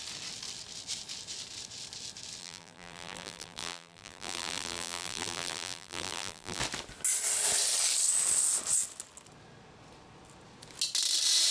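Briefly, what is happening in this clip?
Water sloshing and pouring and soaked rice being tipped into a plastic colander, heard as a string of short splashing, pouring bursts.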